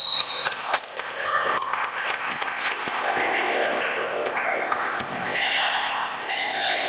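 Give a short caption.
Voices of a basketball crowd and players shouting in a gym, with a basketball bouncing on the hardwood court.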